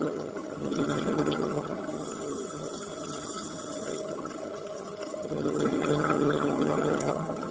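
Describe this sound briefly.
A scuba diver breathing through a regulator, heard underwater: three swells of gurgling exhaled bubbles, with a high hiss in between.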